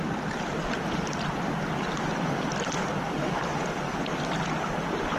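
Steady rush of river current flowing along a drifting fishing boat, with a few faint light ticks.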